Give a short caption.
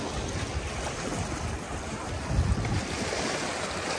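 Steady rush of moving water.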